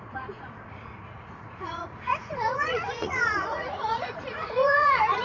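Young children's high-pitched voices calling out at play, gliding up and down in pitch; they start about one and a half seconds in after a quieter stretch and grow louder toward the end.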